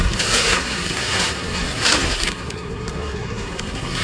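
Wind rumbling on the microphone over the wash of shallow sea water against rocks. A few short bursts of noise break through, the loudest about two seconds in.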